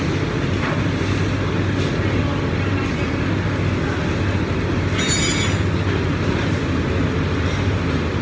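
Steady machinery drone with a constant low hum, typical of a large commercial kitchen's ventilation fans, with a few faint clicks and a short bright clink about five and a half seconds in.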